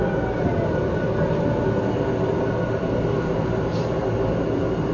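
Manila MRT train running on its track, heard from inside the car: a steady rumble of wheels and running gear with a humming whine that falls in pitch during the first second, as the train slows on its way into a station. A brief click comes about four seconds in.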